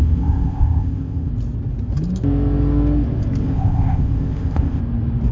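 Car engine and road noise heard from inside the cabin while driving fast on a race track, the engine pitch rising about two seconds in as the revs climb.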